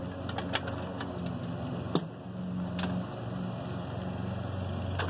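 Scattered light clicks and knocks of metal parts being handled and seated on a V8 engine's intake and fuel rail, over a steady low hum. The sharpest knock comes about two seconds in.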